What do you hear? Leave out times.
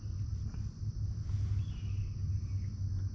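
Insects buzzing steadily at a high pitch over a low hum.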